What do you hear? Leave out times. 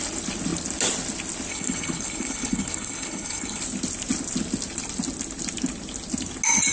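Spaghetti and pancetta simmering in a frying pan with a steady low hiss, with occasional sharp clinks of utensils on cookware.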